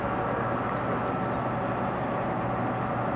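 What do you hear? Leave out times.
Steady rushing of river water below a hydroelectric dam, with a constant low hum under it and short high chirps repeating throughout.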